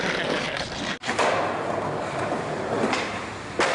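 Skateboard wheels rolling over rough pavement, with a fainter knock about three seconds in and a sharp, loud clack of the board hitting the ground near the end.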